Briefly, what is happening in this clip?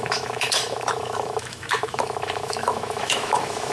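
Wet clicks and smacks of a mouth biting and sucking on a lemon, over a steady low buzz.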